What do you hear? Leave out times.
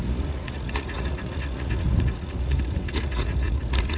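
Wind rumbling on the microphone of a moving bicycle.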